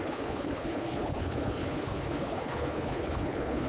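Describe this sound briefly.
Quick repeated rubbing of a cotton wad over pencil shading on paper, blending the graphite, over a low steady fan hum.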